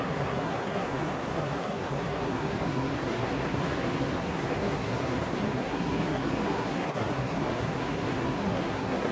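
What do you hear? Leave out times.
Mountain creek cascading over granite boulders and down a waterfall: a steady rush of white water.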